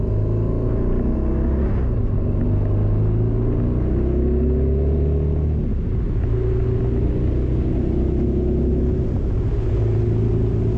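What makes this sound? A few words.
motorcycle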